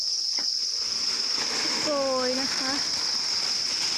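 A dense chorus of farmed crickets trills as one steady, high-pitched band of sound.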